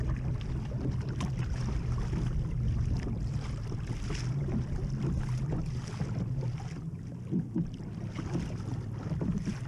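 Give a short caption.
Wind buffeting the microphone over choppy sea water splashing and slapping against a kayak's hull.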